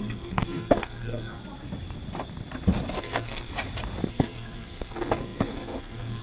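Scattered light clicks and taps from hand tools and metal trim being handled at a van's front corner, over a steady high-pitched hum.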